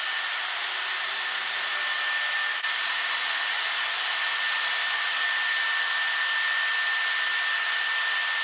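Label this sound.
woodworking machine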